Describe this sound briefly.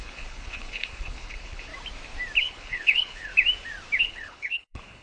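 A songbird singing a quick run of about ten short, slurred whistled notes, faint against the woodland background.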